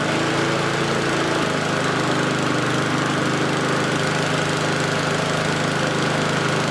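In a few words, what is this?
lawnmower engine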